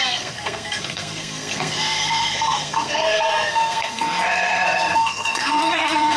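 Garut sheep bleating, several quavering calls about a second long from different animals, one after another.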